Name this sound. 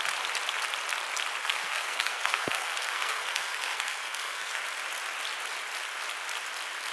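applause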